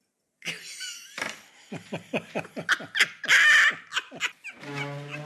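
A woman and a man laughing hard together, starting about half a second in: quick, rhythmic ha-ha bursts, loudest a little past the middle.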